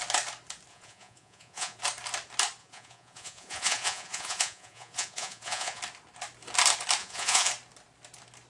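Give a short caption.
A Type A 3x3 speed cube being turned fast, its layers clicking in quick runs broken by short pauses.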